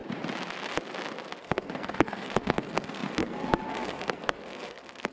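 Fireworks display going off: an irregular string of sharp bangs and cracks over a continuous crackling hiss.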